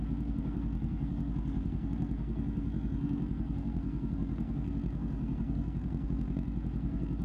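Sport motorcycle engine idling steadily, heard close up from the bike's own fuel tank.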